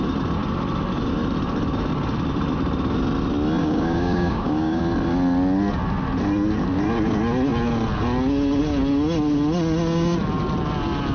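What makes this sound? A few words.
motorcycle engine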